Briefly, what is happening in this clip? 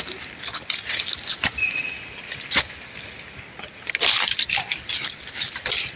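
Footsteps crunching irregularly on dry leaf litter.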